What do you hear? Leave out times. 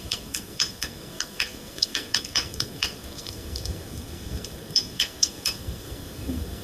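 Sharp, high clicks made by hand to catch puppies' attention.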